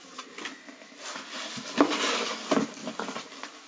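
A package being opened by hand: rustling and crinkling of the wrapping, with a sharp snap about two seconds in and another shortly after.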